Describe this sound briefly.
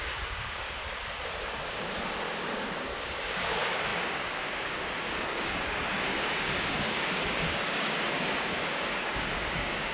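Small waves breaking and washing up a sandy beach in a steady hiss.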